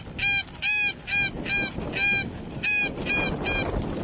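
A 1958 snow goose call blown by mouth: a quick run of short, high-pitched honks, about two a second, that stops a little before the end.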